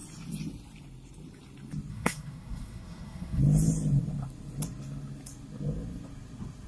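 A vehicle engine running low and steady, revving up and back down once about three and a half seconds in, with a few faint clicks.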